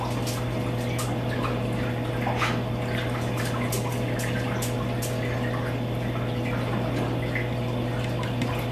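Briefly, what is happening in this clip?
Aquarium water trickling with scattered small drips and pops, over a steady low hum.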